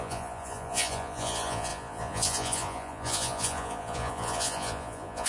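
Foil wrapper of a 2006 Bowman football card pack crinkling as it is worked open by hand. It gives a string of short crackles, with one louder crackle near the end.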